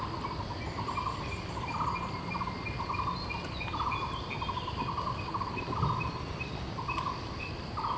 水上巷, 埔里鎮桃米里, Nantou County - In the morning
Morning in the mountains, Bird sounds, Traffic Sound
Zoom H2n MS+XY